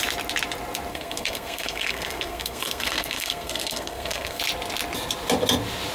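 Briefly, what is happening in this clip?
Small objects being handled.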